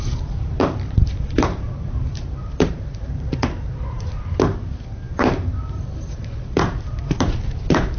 high heels on exterior
footsteps, ground, steps, walking, walks